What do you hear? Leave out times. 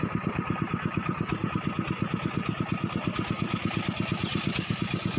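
Small engine running with an even, rapid beat and a steady high whine.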